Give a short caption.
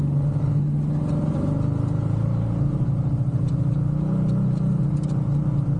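Motor vehicle engine running continuously under changing throttle, its pitch stepping up and down.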